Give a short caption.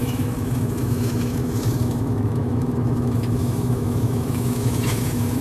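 Ground-beef burger patty sizzling steadily as it sears on hot grill grates, over a steady low hum.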